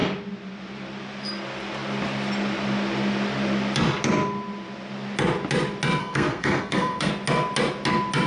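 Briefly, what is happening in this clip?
Hammer blows on a rust-seized lower control arm bolt of a 2003 Jeep Wrangler, driving it out of the bushing's rusted steel sleeve.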